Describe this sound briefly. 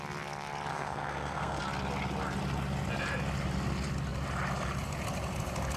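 A North American B-25 Mitchell's twin Wright R-2600 radial engines drone steadily as the bomber rolls past, propellers turning.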